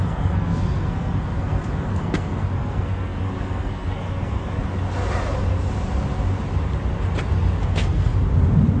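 Steady low rumble of an idling heavy truck engine, with a few faint clicks and a brief rushing noise about five seconds in.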